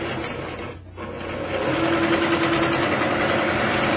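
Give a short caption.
Sewing machine stitching during free-motion quilting, running in spurts.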